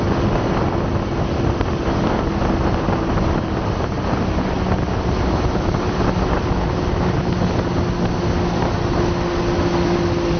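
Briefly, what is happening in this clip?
Boat engine running steadily at speed.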